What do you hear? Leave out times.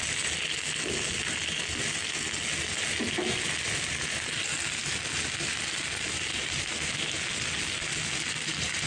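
Beef and bell-pepper kebabs sizzling steadily on a hot ridged grill pan, a continuous frying hiss with fine pops.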